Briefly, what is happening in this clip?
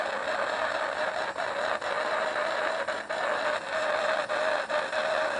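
Hose-fed propane torch burning with a steady, loud hiss as its flame is run along a bamboo stalk to heat-treat it and melt off the surface wax.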